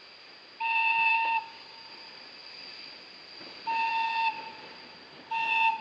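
Horn of ZSSK class 757 diesel locomotive 757.019, sounded three times from a train on its approach: a blast of nearly a second about a second in, a shorter one about three seconds later, and a brief one near the end, each one steady pitch.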